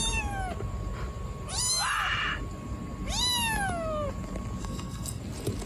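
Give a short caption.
Black kitten meowing loudly.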